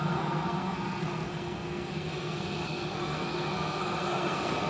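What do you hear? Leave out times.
Airbus A320 jet engines, first running at a low steady taxi hum.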